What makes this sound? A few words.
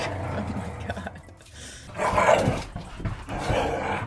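dog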